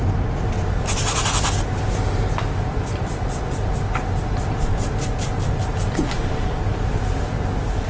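A paintbrush scratching and dabbing gouache onto black watercolor paper in a run of short, faint strokes. A brighter hissing stroke comes about half a second in and another near the end.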